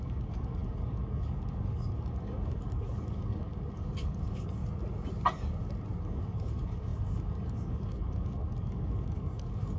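Steady low rumble of a Tohoku Shinkansen Hayabusa train running at speed, heard from inside the passenger cabin, with one short sharp click about five seconds in.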